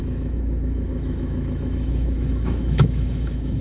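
Steady low rumble of a car's engine and road noise heard from inside the cabin while driving, with one sharp click about three seconds in.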